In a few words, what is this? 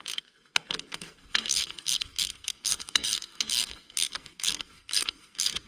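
ratchet wrench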